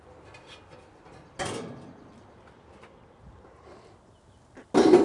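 Ceramic pizza stone being handled: a short scrape about one and a half seconds in, then a louder knock and scrape near the end as the stone is set down on a hard surface.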